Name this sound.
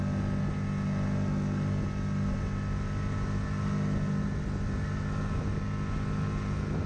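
outboard motor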